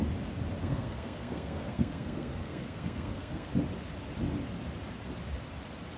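A long roll of thunder that starts suddenly, with sharper peaks about one and a half and three and a half seconds in, then dies away near the end. Steady rain falls underneath.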